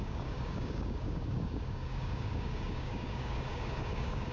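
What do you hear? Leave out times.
Motorcycle engine running steadily at road speed, mixed with wind rush, as heard while riding.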